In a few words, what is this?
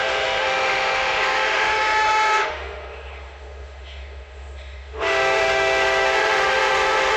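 train horn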